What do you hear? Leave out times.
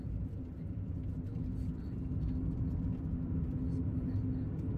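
A moving car's engine and tyres on a wet road, heard from inside the cabin as a steady low drone with a constant hum.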